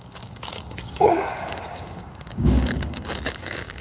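Handling noises: rustling and light clicks as a sling's cords and a wrapped practice ball are picked up, with a dull thump about two and a half seconds in and a run of small clicks near the end.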